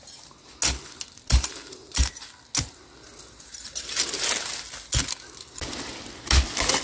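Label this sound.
chopping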